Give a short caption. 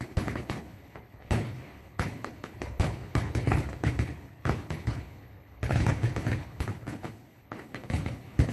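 Fireworks display: aerial shells bursting in a rapid, nearly continuous barrage of bangs and crackle.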